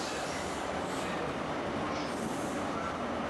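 A First Great Western high-speed train's Mark 3 coaches rolling past along the platform: a loud, steady rumble of wheels on the rails, with a higher hiss swelling about once a second.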